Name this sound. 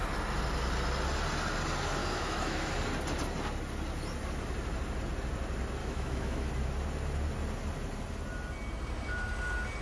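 dump truck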